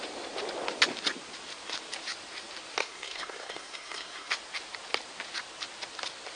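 Sneakers scuffing and tapping on asphalt in quick, skipping footwork steps: a string of faint short scuffs, a few a second, with the loudest about a second in.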